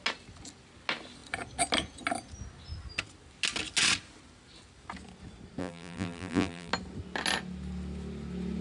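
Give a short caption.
Small metal parts and a screwdriver clinking and tapping as a chainsaw engine is taken apart.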